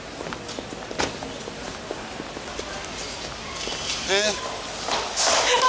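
Footsteps on a pavement over a faint, steady street background. About three-quarters of the way through comes a short, rising, voice-like sound.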